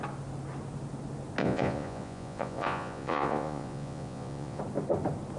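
Sharp clicks and knocks of hard plastic and metal as a manual window crank handle on a car door trim panel is handled and worked off with a screwdriver. There is a loud pair of clicks about one and a half seconds in, several more a second later, and a few lighter ones near the end.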